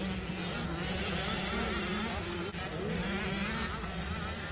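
Several small motocross bikes racing on the dirt track, their engines revving up and down with overlapping, wavering pitches as the riders go through the gears.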